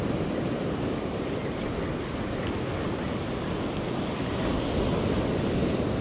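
Surf breaking and washing up a sandy beach, a steady rushing noise, with wind buffeting the microphone.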